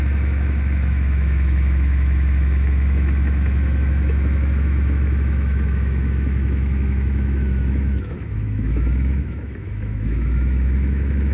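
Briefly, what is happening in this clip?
Diesel engine of a Komatsu D58P crawler bulldozer running with a steady, loud low hum.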